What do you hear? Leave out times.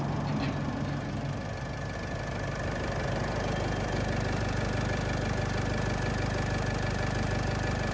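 Mitsubishi 4D56 2.5-litre four-cylinder common-rail turbo diesel idling steadily with a knocking diesel clatter.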